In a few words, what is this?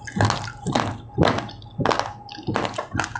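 chewing rice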